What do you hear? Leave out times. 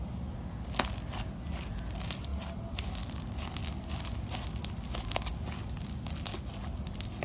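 Clear slime with glitter mixed in being stretched, folded and kneaded by hand, giving many small sharp, irregular pops and crackles as it pulls apart and trapped air bursts.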